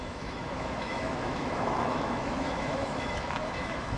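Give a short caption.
Narrow-gauge heritage steam train moving slowly, its wooden carriages running on the rails with a steady rumble and a few knocks.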